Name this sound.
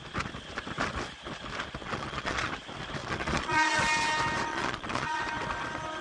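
train horn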